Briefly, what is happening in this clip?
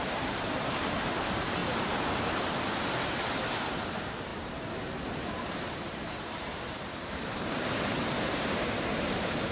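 Strong wind over a rough sea with surf.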